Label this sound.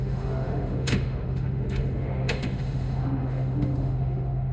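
hum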